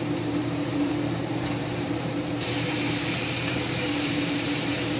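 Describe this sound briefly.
Ribeye steak, shallots and bell peppers sizzling in a hot skillet, with a few clicks of metal tongs against the pan as the food is stirred.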